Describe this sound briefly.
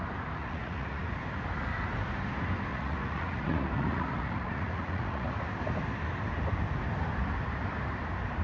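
Steady road traffic noise from passing motor vehicles.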